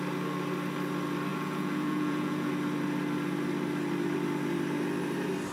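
CNC milling machine cutting a profile into an aluminium plate with an end mill: a steady, even machining hum from the spindle and cut.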